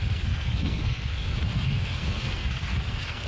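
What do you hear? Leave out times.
Wind buffeting an action camera's microphone in uneven gusts, with a steady higher hiss that fits skis gliding on a packed snowmobile track.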